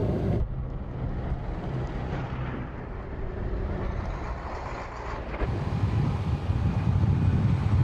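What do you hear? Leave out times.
Armoured patrol vehicles driving: engine and road noise with wind buffeting the microphone, broken by several abrupt cuts between shots.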